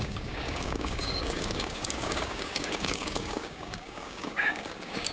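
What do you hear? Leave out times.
Wind rushing over the microphone and the rumble of a mountain bike's tyres rolling over a loose, stony trail while riding downhill.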